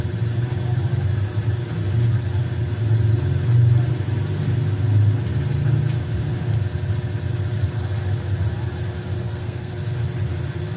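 A steady low mechanical rumble, like an engine running.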